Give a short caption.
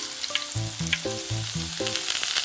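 Food frying in hot oil: a steady sizzle that swells louder a few times, with a light tune playing underneath.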